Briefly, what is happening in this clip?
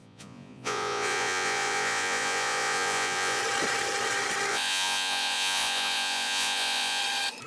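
Drill press running and drilling a pilot hole with a thin twist bit into a white-faced board.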